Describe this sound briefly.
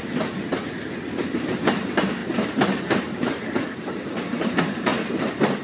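Amtrak passenger train of double-deck Superliner cars rolling past, its wheels clacking in a quick steady rhythm over rail joints above a rushing roll noise.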